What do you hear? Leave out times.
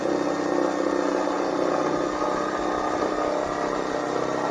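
A jigsaw runs steadily through a sheet of plywood.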